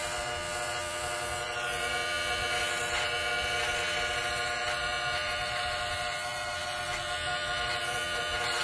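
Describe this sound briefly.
Electric hair clipper running with a steady hum as it cuts hair around the ear.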